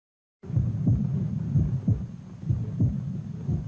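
Silence for about half a second, then a heartbeat sound: low thumps in pairs, the heavy beat coming about once a second, over a low hum.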